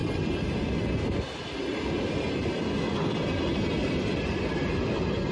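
Freight train of rail tank cars rolling past at close range: a steady rumble and clatter of wheels on the rails, with a sharp knock about one and a half seconds in.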